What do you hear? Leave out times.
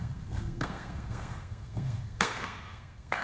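Baseball infield practice: sharp cracks and pops of a baseball being hit and caught in leather gloves, over and over, echoing in a large indoor turf facility over a steady low hum.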